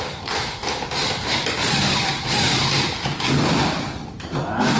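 Irregular knocks, scrapes and clatter from hands working on a wooden speaker box and its metal fittings, with a louder thump about three seconds in.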